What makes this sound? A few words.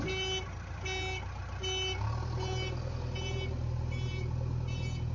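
backhoe loader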